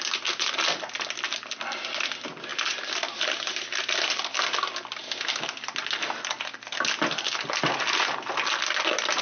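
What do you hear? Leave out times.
Plastic bag crinkling and rustling with many irregular crackles as it is worked open and pulled off a smoked turkey breast.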